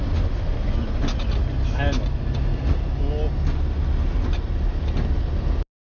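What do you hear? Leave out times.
Ikarus C42 ultralight's propeller engine running steadily as the aircraft rolls along the runway, with a heavy low rumble.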